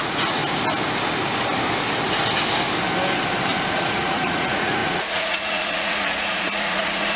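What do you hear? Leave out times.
Steady rushing noise of a working fire scene with a running engine's hum underneath.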